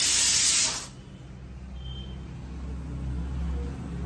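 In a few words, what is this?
gas stove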